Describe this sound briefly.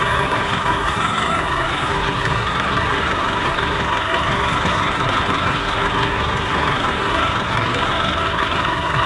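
Orion V transit bus engine idling steadily, with a steady high-pitched whine over the engine's rumble.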